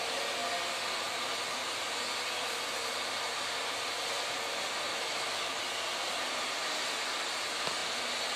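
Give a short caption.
Steady rushing background noise of a large industrial workshop hall, with faint steady machine hums underneath and no single event standing out.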